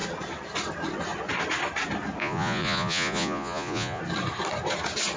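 Scissors snipping through a folded sheet of paper: a run of short, crisp snips at an uneven pace, trimming the excess strip off the sheet.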